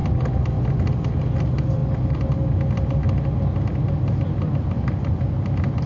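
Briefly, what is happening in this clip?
A 2011 NABI 416.15 (40-SFW) transit bus, with a Cummins ISL9 diesel engine and a ZF Ecolife 6-speed automatic transmission, heard from inside while driving.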